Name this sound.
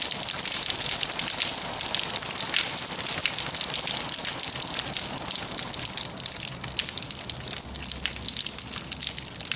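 noise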